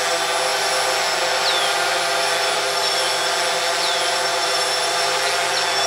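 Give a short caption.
Quadcopter drone propellers humming steadily, a layered buzzing whine whose pitch wavers slightly as the motors adjust to hold a hover. Short bird chirps come and go over it.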